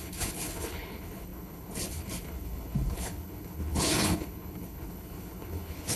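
Kitchen handling sounds at the counter: scattered light clicks and rustles as food and foil are handled, with one louder rustle of about half a second around three and a half seconds in, over a low steady hum.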